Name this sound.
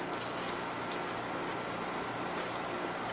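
rooster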